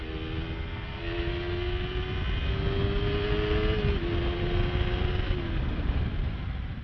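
Single-cylinder engine of a KTM RC 200 running while riding, over a heavy low rumble. The engine note holds steady, climbs slowly, then drops sharply about three and a half seconds in and settles at a steady pitch again.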